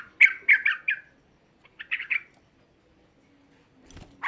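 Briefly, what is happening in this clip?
Yellow-vented bulbul singing: bursts of rapid, bubbling chatter with pauses between them.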